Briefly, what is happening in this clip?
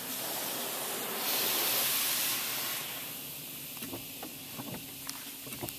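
Laserwash touchless car wash spraying pre-soak over the car, heard from inside the car.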